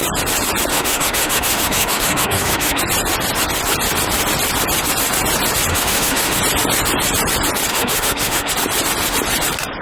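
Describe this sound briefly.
Hand saw cutting through a fallen branch in fast, steady back-and-forth strokes.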